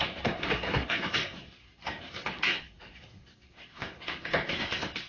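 A deck of tarot cards being shuffled by hand: faint, irregular quick clicks and flicks of card edges, with a couple of brief pauses.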